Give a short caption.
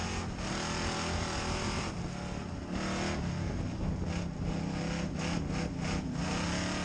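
Pure stock dirt track race car's engine heard from inside the cockpit, running hard at racing speed.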